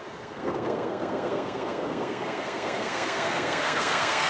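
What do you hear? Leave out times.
A vehicle passing with a steady rushing engine noise.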